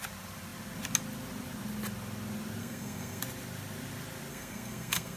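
A handful of light, sharp clicks from a screwdriver tip working the plastic battery release latch on the underside of an Acer V5-431 laptop, the last one near the end the loudest, over a low rumble that swells about a second in.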